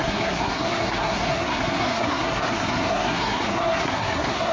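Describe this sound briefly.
An ambulance siren winding down from a wail.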